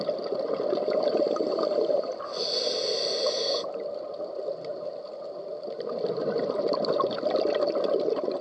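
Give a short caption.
Scuba diver breathing through a regulator.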